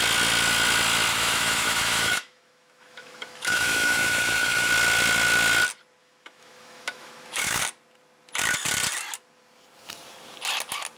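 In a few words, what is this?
impact wrench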